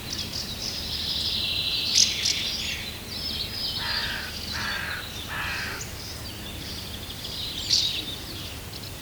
Ala village, summer morning in schoolyard
swallows and other birds